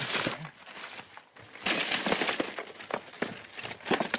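Footsteps crunching and rustling through litter and broken plaster underfoot, with sharp cracks and clinks of debris and plastic bottles. The loudest crunching comes at the start and again about two seconds in.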